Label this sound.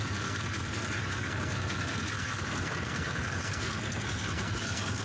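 diesel locomotive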